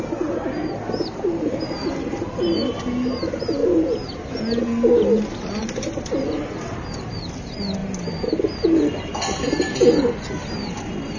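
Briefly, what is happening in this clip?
Domestic pigeons cooing repeatedly.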